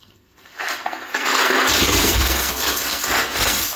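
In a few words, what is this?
gravel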